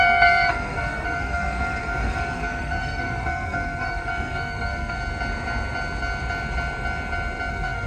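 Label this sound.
crossing alarm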